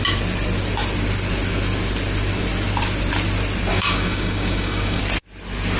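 Soft, steady sizzle of paneer cubes frying in shallow oil in a pan, with a few sharp clicks of metal tongs against the pan and plate as cubes are lifted out, the loudest about three and a half seconds in. The sound drops out briefly about five seconds in, then the sizzle returns.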